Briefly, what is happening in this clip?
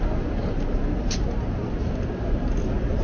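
Busy city street ambience: indistinct chatter from many people over a steady low rumble, with scattered sharp clicks.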